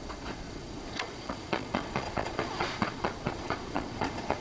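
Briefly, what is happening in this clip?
Newborn bulldog puppy moving in its blanket-lined whelping box, making small clicks and taps.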